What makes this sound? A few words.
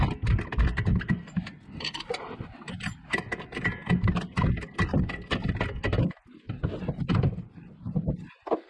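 trolley jack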